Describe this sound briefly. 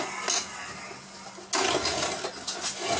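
Hard plastic parts of a Bruder CAT D11 toy bulldozer being handled and pried apart by hand: scattered clicks, knocks and short rattles as the body panels and snap-fit clips are worked loose.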